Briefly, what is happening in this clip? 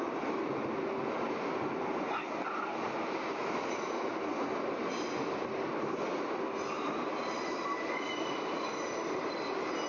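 R142A subway train running through the tunnel of the City Hall loop: a steady loud rumble of wheels on rail, with high-pitched wheel squeal coming and going as the cars take the loop's tight curve.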